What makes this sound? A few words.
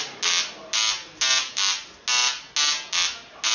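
Tesla coil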